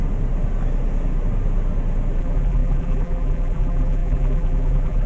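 Steady low background rumble and hum with a faint hiss: the room noise of the narration track, with no other sound standing out.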